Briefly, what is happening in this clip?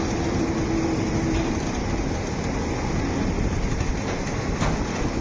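Quarry gantry crane running with a stone block slung from its hoist: a steady mechanical running noise with a faint steady hum.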